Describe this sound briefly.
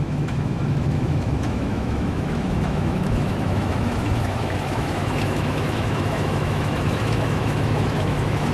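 Steady rain falling, with many scattered sharp drips ticking through it, over a low steady hum.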